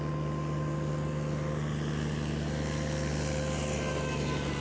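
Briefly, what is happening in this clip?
Heavy diesel trucks and other traffic passing on a highway.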